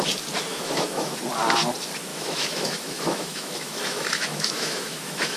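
Hikers' footsteps on a muddy, leaf-littered forest trail: irregular steps and scuffs, with a brief pitched call about one and a half seconds in.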